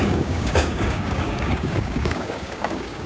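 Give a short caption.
Heavy construction machine's engine running with a steady low drone, with scattered clanks and rattles over it.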